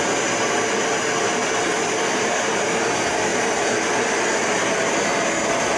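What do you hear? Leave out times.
Bissell ProHeat 2X Revolution Pet Pro upright carpet cleaner running steadily as it is worked over the carpet, its suction motor giving a steady whine.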